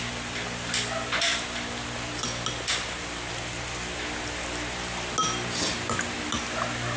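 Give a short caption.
A child's plastic spoon scraping and tapping in a bowl as rice is scooped up: a string of short clicks and scrapes.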